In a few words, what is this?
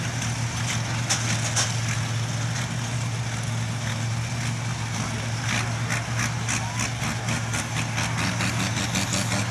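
tractor engine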